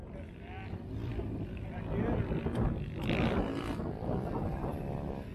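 Quad and side-by-side engines running, with people talking over them. The sound fades in just after the start.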